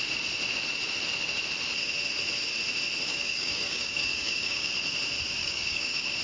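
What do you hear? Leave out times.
B-1B Lancer's jet engines running.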